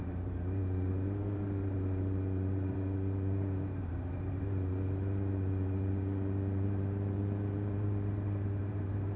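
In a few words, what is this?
motorcycle engine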